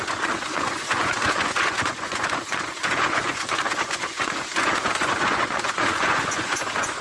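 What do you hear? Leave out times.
Indian passenger train running at speed: a steady rushing of wind and wheels on the rails, with wind buffeting the microphone at the open coach doorway.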